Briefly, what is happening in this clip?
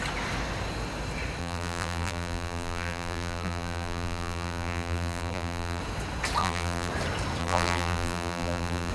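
Lake water lapping and sloshing around wooden jetty posts.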